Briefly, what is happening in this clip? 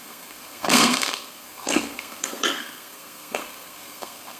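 Sneaker soles stomping on and grinding the broken plastic and metal pieces of a toy truck on a hard board.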